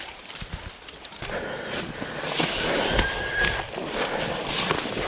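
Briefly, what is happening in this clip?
Crunching and crackling of someone pushing through dry brush and grass.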